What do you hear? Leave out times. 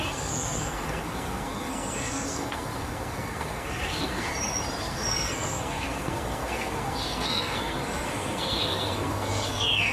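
Outdoor ambience.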